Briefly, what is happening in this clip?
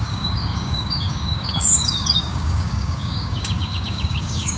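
Songbirds singing: many short chirps and a quick trill over a low, steady rumble.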